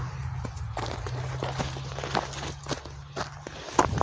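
Footsteps in snow, an irregular series of short steps, over a faint steady low hum that stops near the end.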